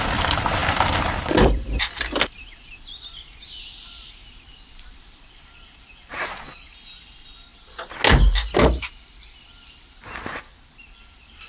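Renault Clio running as it pulls up. Its noise stops with a sharp thunk about a second in. After a quiet stretch come a few car-door thunks and knocks, the loudest a quick pair just past the middle.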